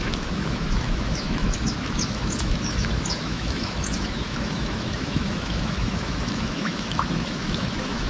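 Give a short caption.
Rain coming down harder outdoors: a steady soft hiss with scattered ticks of individual drops.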